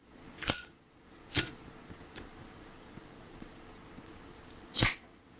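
Zippo lighter lid clicks: three sharp metallic clinks. The first rings with a bright ping, the second follows about a second later, and a third comes about four and a half seconds in.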